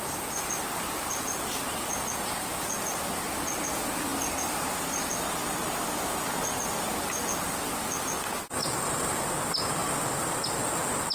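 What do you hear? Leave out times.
Insects keep up a steady high buzz with faint, quick chirping.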